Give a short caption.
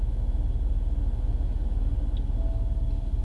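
Steady, loud low rumble of background noise running under the recording.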